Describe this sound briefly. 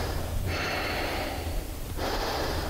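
A woman breathing audibly with effort while holding a one-legged balance pose.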